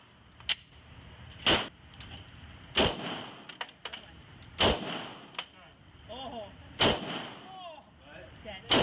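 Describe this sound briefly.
Semi-automatic pistol fired at a slow, steady pace.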